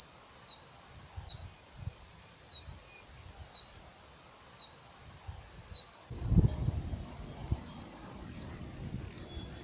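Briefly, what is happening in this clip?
Crickets chirping in a steady, high-pitched pulsing trill throughout.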